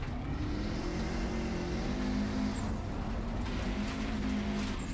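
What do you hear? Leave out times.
Subaru WRX rally car's turbocharged flat-four engine being driven hard, its revs climbing and dropping again and again through the run, over a constant noise of tires on loose dirt.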